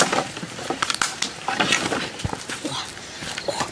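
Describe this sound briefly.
Dry sticks and branches knocking and clattering as they are handled and stacked onto a wood pile over smouldering coals: irregular sharp knocks, sometimes several in quick succession.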